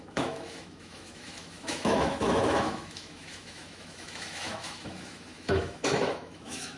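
Metal baking pan being handled, knocking and clattering: a short clatter about two seconds in and two sharp knocks near six seconds.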